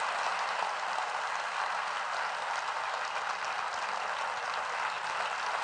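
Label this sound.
audience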